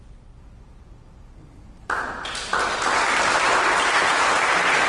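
Audience applause breaking out suddenly about two seconds in after a brief hush, growing quickly and then holding steady.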